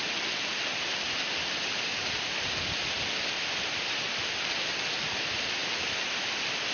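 Steady rushing of a rain-triggered volcanic lahar flood, fast muddy water pouring down the riverbed.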